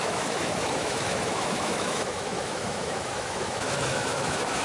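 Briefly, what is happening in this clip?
River water rushing over rocky rapids: a steady wash of noise that changes abruptly several times.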